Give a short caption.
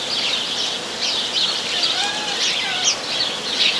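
Small birds chirping repeatedly in the background over a steady outdoor hum.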